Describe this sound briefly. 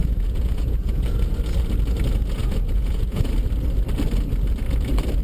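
Steady low rumble of a car driving on a snow-packed road, heard from inside the cabin: engine and tyre noise with no change in speed.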